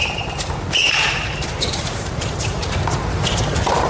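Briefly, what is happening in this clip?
Steady crowd murmur.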